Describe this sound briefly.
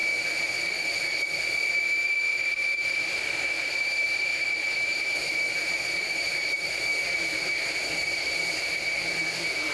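Kennametal DFSP 2-inch indexable drill boring into a spinning 316 stainless steel bar on a Doosan Puma SMX 3100ST mill-turn lathe, under flood coolant.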